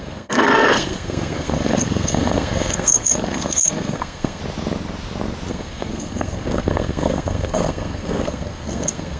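Domestic kitten purring steadily, close to the microphone. A brief pitched sound comes just after the start, and two sharp clicks are heard about three and four seconds in.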